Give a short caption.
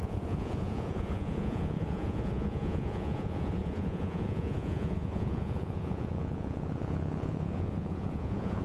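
Vespa scooter engine running while riding, mixed with the engines of a group of motorcycles following close behind.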